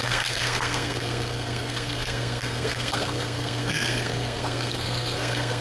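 Pool water splashing and lapping as swimmers move through it, with sharper splashes about half a second in and again near four seconds, over a steady low hum.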